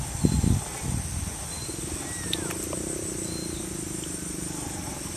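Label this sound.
water splashing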